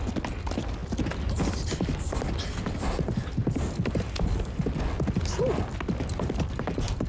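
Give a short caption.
Galloping horses' hoofbeats on grassland. They grow steadily louder as the horses approach.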